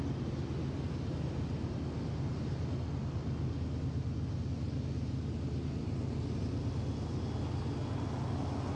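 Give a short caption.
Loud, steady low drone from rail machinery, unchanging throughout, with a few faint, brief high tones over it.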